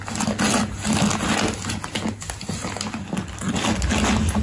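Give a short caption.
Christmas wrapping paper crinkling and rustling in irregular bursts as a Bedlington terrier puppy paws and noses at a wrapped present.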